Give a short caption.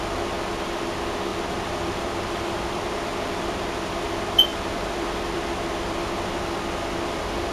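Steady hum of a running fan.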